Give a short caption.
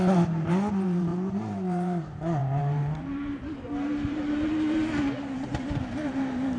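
Several rally cars in turn, each engine revving hard with the pitch climbing and dropping repeatedly through gear changes and lifts for corners as the car passes.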